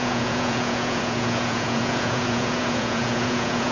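Motorboat engine running at a steady speed while under way, a constant hum, with an even rush of wind and water passing the boat.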